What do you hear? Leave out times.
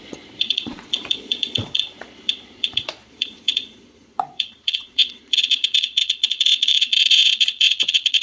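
Radiation Alert Inspector Geiger counter chirping at a rising rate.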